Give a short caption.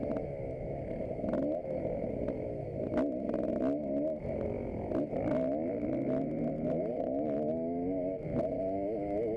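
KTM 525 EXC enduro motorcycle's single-cylinder four-stroke engine ridden off-road, its pitch rising and falling constantly as the throttle opens and closes.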